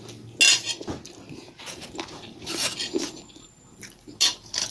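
A metal fork clinking and scraping on a dinner plate, with a sharp clink about half a second in and another near the end, and softer clicks between.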